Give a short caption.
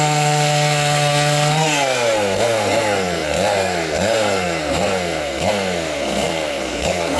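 Stihl two-stroke chainsaw cutting timber at high revs, its engine pitch repeatedly sagging under load as the chain bites and climbing back as it frees.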